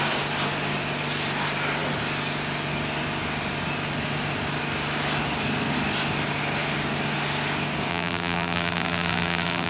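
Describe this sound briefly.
Pressure washer running with a steady motor hum while its high-pressure water jet hisses against a car's body, the spray swelling and fading as it moves.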